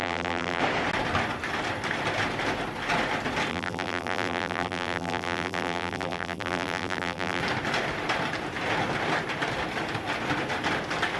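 Rain falling steadily: a dense, even patter of many drops on the garden, with water dripping off the roof edge onto the ground.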